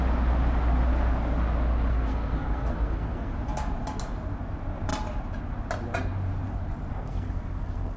C. Francisco I. Madero, Centro, León, Gto., Mexico - Caminando por la calle Madero.
Walking down Madero street.
From Zaragoza street to Donato Guerra street.
I made this recording on march 29th, 2022, at 6:00 p.m.
I used a Tascam DR-05X with its built-in microphones and a Tascam WS-11 windshield.
Original Recording:
Type: Stereo
Esta grabación la hice el 29 de marzo de 2022 a las 18:00 horas.
Guanajuato, México, March 2022